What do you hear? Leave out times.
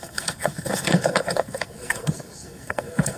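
Plastic dolls and toy furniture being moved around a dollhouse, making irregular light clicks and taps.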